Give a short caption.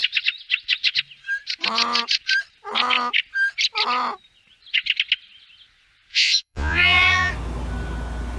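A run of different animal calls.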